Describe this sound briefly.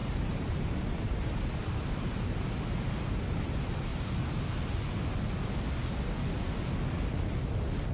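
Loud, steady rush of wind hitting the microphone in high-speed flight.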